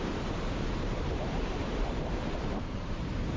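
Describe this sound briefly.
Ocean surf breaking and washing on a beach, a steady rush, with wind buffeting the microphone.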